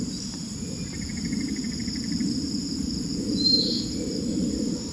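Evening insect chorus: crickets and other insects trilling steadily at several high pitches over a low steady rumble, with a faint rapid ticking call about a second in and a short high chirp a little before four seconds in.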